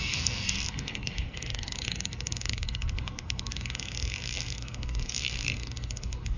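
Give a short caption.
Water splashing and sloshing as a hooked peacock bass is landed at the bank.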